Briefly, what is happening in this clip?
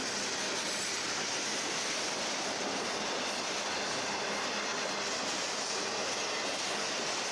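A mixed freight train of autoracks, boxcars and covered hoppers rolling past: a loud, steady rush of steel wheels on rail and rattling cars that does not let up.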